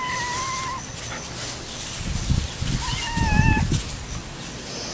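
Standard poodle puppy whining twice: a level, high whine about a second long at the start, and another, slightly falling one about three seconds in. Low rumbling thumps, the loudest sound here, come just before and under the second whine.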